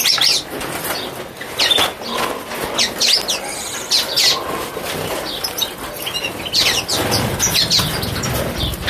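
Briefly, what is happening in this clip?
Gouldian finches giving scattered short, high chirps and calls.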